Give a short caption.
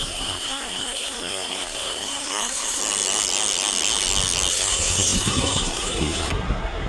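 Salmon fly reel's click-and-pawl ratchet buzzing continuously as line runs off it, the sign of a hooked fish taking line.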